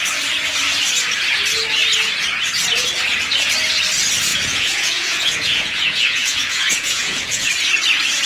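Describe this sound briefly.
A flock of lovebirds chattering, a dense, unbroken stream of high-pitched chirps and squawks from many birds at once.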